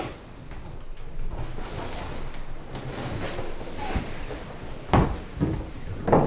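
Footsteps, rustling and a few dull knocks on a wooden stage as performers move in the dark during a blackout scene change, with a heavier thump about five seconds in.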